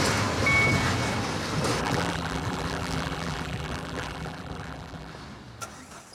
encountering another cargo train. this time a longer unit. rumbling just in front of the mics. trains pass through here almost every 15 minutes or so. day and night.
Poznan, Poland, 25 May 2014